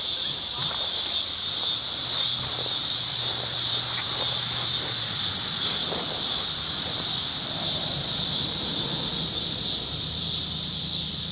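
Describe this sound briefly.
Steady, high-pitched chorus of insects with a fast, even pulse, outdoors on a summer day.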